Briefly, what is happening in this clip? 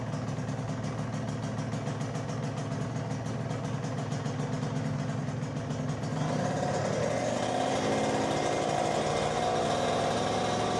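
Yamaha TZM 150's two-stroke single-cylinder engine idling.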